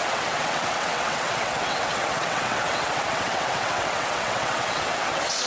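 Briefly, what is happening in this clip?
Steady, even rush of a fast-flowing river in flood, its muddy water running over rapids.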